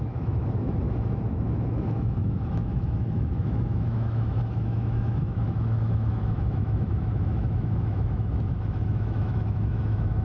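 Honda CBR1000RR's inline-four engine running at a steady cruising speed, its note held at one pitch and muted by the stock exhaust, under a constant rush of wind and road noise.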